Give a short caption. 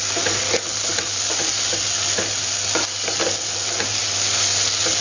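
Onion-tomato masala sizzling in hot oil in a pan while a metal spoon keeps stirring and scraping it: many short scrapes over a steady hiss. The grated onion is stirred constantly so it does not stick to the pan.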